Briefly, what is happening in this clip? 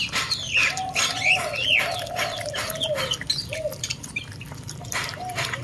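Puppies eating, with many quick sharp clicks and crunches from the feeding, while birds call over and over in the background.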